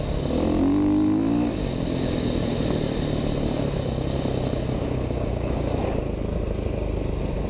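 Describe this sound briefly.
Dirt bike engine running under changing throttle on a rough trail, its pitch rising and falling as the rider works the throttle.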